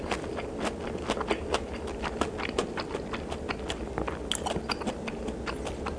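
A person chewing a fried gimmari (seaweed roll filled with glass noodles) dipped in tteokbokki sauce: a loud, fast, unbroken run of clicks and smacks from the mouth.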